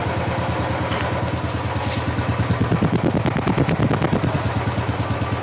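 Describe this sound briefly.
Royal Enfield Bullet's single-cylinder engine idling through its stock silencer, with an even beat of exhaust pulses.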